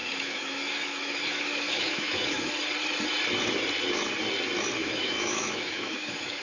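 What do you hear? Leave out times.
Electric hand mixer running steadily, its beaters churning through cream cheese in a glass bowl, a constant motor hum with a scraping whir.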